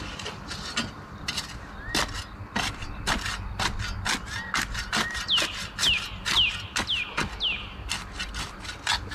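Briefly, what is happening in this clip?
Hand shovel digging and scraping dirt and gravel, giving irregular sharp scrapes and clinks as soil is moved.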